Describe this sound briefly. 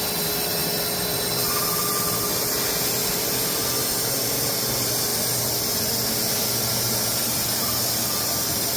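Wood-Mizer LX250 electric bandsaw mill running steadily, its band blade cutting boards from a horse chestnut cant.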